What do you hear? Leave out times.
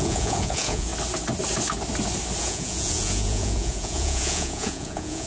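Car driving, heard from inside the cabin: a steady low engine and road rumble with scattered clicks and knocks.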